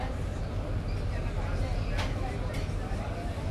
Soundscapes > Indoors
Greek ferry boat third class lounge atmosphere 2m
Third-class lounge atmosphere field recording on a ferry boat in the Mediterranean Sea. Engine drone, as well as some passenger voices, can be heard in this Greek ferry boat.
atmosphere, lounge, boat, sounds